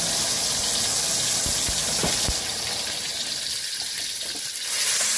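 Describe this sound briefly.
Metal spatula and ladle clanging and scraping against a hot wok in quick strokes.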